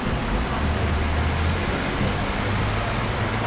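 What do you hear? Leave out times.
Steady rain and the hiss of traffic on a wet road, with gusts of wind buffeting the microphone in low rumbles.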